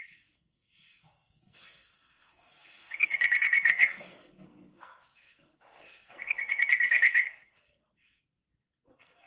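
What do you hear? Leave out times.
Yellow-vented bulbul singing.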